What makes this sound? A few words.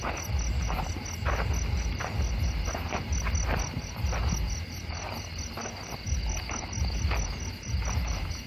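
cricket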